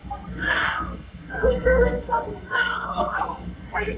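Distant raised voices, harsh shouting that can't be made out, over a steady low electrical hum.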